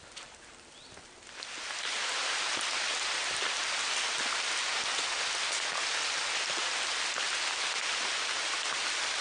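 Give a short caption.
Rain falling on forest foliage.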